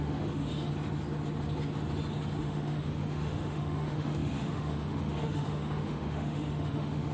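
Engine of a large ship idling with a steady, even low hum.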